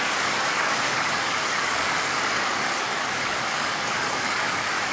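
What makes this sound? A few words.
rain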